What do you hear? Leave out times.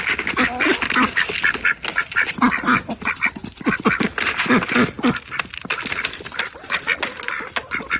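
Ducks quacking now and then while ducks and chickens feed from a plastic trough feeder, their bills pecking at the feed in many quick taps and clicks.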